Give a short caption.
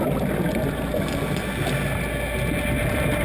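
Underwater scuba sound.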